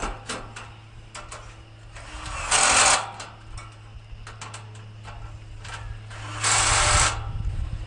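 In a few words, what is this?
power drill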